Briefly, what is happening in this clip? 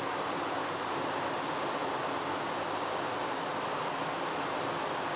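Water rushing and churning steadily as a Panama Canal lock chamber floods: the chamber filling from below, its surface boiling up around the ship.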